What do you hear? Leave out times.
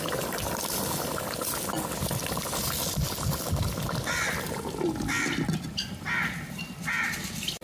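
Liquid boiling in a clay cooking pot, with a few knocks from the clay lid being lifted and set back.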